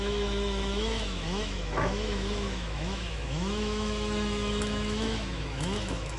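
Liebherr A 922 Rail wheeled excavator's diesel engine and hydraulics working under changing load, the note rising and falling and holding as the grapple swings and grabs brush. A knock about two seconds in and a louder clunk near the end.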